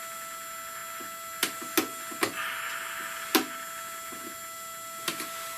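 Several sharp clicks, the loudest about two and three and a half seconds in, with a hiss of about a second between them, from an air pressure generator being worked to lower the pressure on an aircraft pressure rate sensor. A steady high-pitched hum lies underneath.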